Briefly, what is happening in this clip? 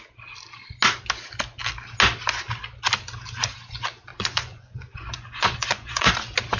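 Metal prying tool worked around the seam of a Lenovo Yoga 6 laptop's bottom cover: a string of sharp clicks and snaps as the cover's clips release, with scraping as the cover is worked loose.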